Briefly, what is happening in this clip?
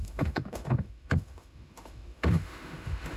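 Hard plastic storage box being packed: rustling of contents.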